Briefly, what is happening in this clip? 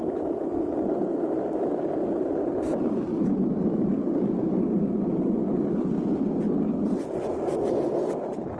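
Skateboard wheels rolling fast on asphalt as the board is ridden lying down (a 'coffin') down a steep hill: a loud, continuous rumble with wind on the microphone.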